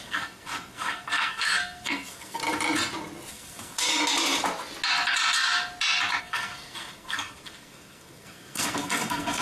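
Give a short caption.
Hand tools working on a steel rear axle beam while its shock absorbers are unbolted: a spanner and ratchet clicking and clinking against metal, with scrapes and knocks. Brief metallic rings recur throughout.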